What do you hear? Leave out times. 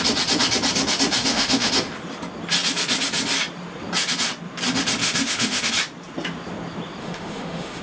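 Sandpaper rubbed by hand back and forth over a freshly set lacquer-based wood-filler patch on a wooden block.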